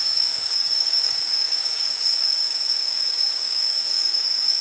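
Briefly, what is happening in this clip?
Insects in the forest giving one steady, unbroken high-pitched buzz.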